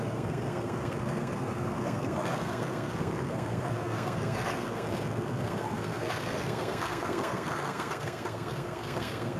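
Diesel engine and hydraulics of a Liebherr 904 material handler running steadily as its orange-peel grapple works scrap metal, with scattered knocks and clatter of scrap metal as the grapple bites into the load and lifts it.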